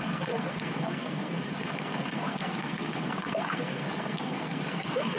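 Steady rush of a shallow river's current, with scattered small ticks and trickles of water.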